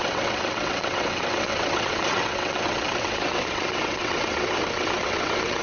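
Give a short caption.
Skoda Superb 1.9 TDI four-cylinder turbodiesel (engine code BSV) idling steadily.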